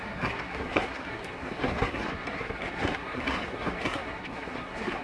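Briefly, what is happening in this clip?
Scania R-series truck cab, heard from inside while driving, knocking and rattling continuously over the engine's running noise. The uploader puts the rattle down to a defective cabin suspension.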